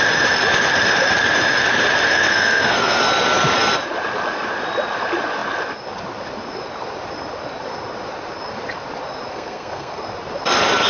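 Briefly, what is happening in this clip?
Night ambience of a flowing river, with insects singing one steady high note over it. The level jumps up and down abruptly several times.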